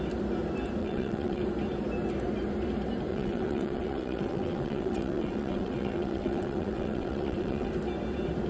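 Steady low droning room noise with a constant hum and no distinct events.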